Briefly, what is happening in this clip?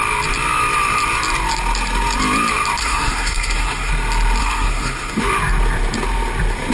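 Dirt bike engine revving up and down as it is ridden along a wooded trail, its pitch rising and falling over and over, with a low wind rumble on the microphone.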